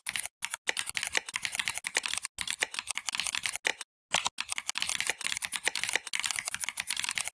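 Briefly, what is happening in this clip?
Typing on a computer keyboard.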